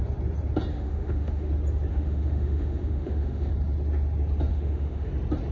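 BR Mark 1 passenger coaches rolling past close by: a steady low rumble from the wheels and bogies, with the wheels clicking over rail joints now and then.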